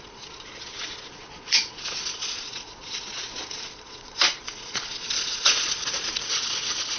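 Plastic bubble wrap crinkling faintly as it is handled, with two sharp clicks a few seconds apart. From about five and a half seconds in comes a soft, continuous crinkling and tearing as a folding knife cuts into a bubble-wrap bag.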